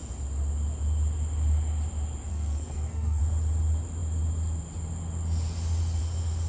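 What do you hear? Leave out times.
Crickets trilling steadily in a high, even chorus.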